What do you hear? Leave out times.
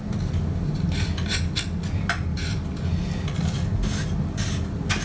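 Small metal parts clinking and tapping irregularly as nuts are loosened on the scanner frame's rods, over a steady low hum.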